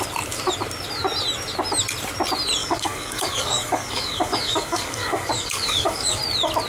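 Chickens clucking in short repeated notes, with small birds chirping in quick high falling notes. A few sharp crunches of baby corn being chewed come through.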